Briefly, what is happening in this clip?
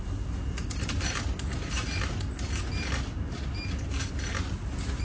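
Steady low rumble of a ferry's engines.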